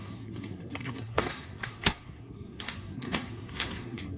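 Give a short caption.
A run of irregular clicks and rustles as the phone is handled against a wire-mesh cage.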